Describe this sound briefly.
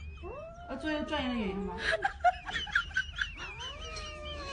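Ginger kitten meowing.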